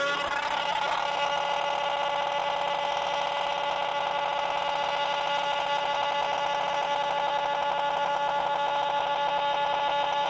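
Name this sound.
snowmobile engine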